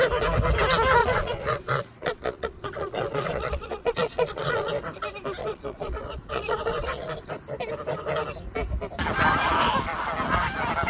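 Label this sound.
goose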